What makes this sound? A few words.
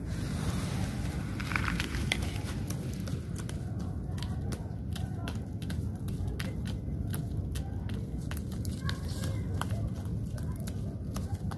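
rustling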